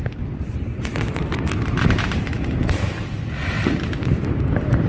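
Aerial firework shells bursting: two sharp bangs, about two seconds and three seconds in, among fainter pops.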